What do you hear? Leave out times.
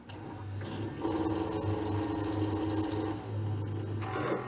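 Keurig single-serve coffee maker starting its brew cycle.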